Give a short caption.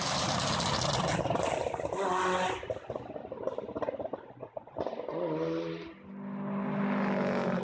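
Rally cars passing at speed on a special stage, one after another: each engine at high revs swells up and fades away, with gear changes and lifts of the throttle between.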